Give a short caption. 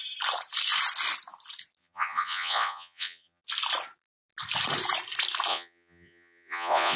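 Hands groping and squelching through shallow muddy water and wet weeds, in short irregular splashy bursts with brief gaps between them.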